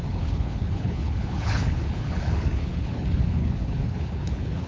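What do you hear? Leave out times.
Road noise inside a moving car on a rain-soaked road: a steady low rumble of tyres and engine, with a few faint, brief swishes.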